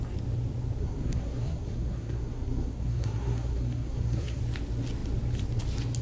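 Steady low mechanical hum of the room, with a few faint soft clicks in the second half.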